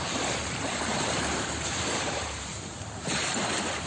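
Small waves washing onto a sandy beach, with wind on the microphone; a brief louder rustle about three seconds in.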